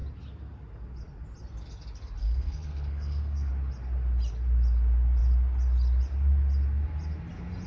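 Small birds chirping over and over in quick, short high notes. Under them a low rumble swells from a few seconds in and dies back near the end.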